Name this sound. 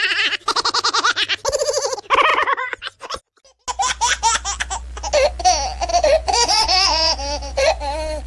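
laughter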